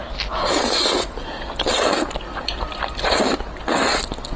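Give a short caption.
Close-miked slurping and chewing of saucy noodles.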